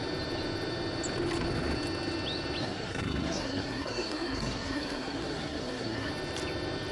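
Tits calling at a fat-ball feeder: short, thin, high chirps scattered through. There is a brief rustle about one and a half seconds in and a louder scuffling thump about halfway through, the loudest sound, as birds flutter and land at the feeder.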